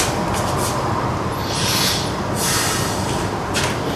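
A man breathing heavily, in slow breathy swells about a second apart over a steady hiss.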